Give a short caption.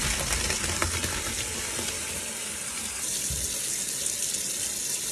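Cooking water from a pot of cappelletti poured through a colander into a kitchen sink: a steady gushing rush of water. It has a few heavier splashes.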